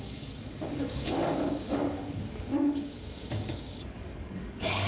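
Paper tea sachets and cardboard boxes rustling as a hand sorts through them. About four and a half seconds in, an office coffee machine starts with a steady low hum and a hiss.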